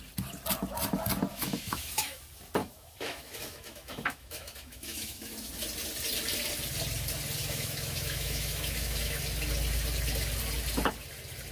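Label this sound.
water tap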